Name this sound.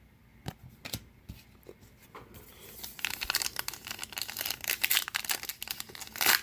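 card pack wrapper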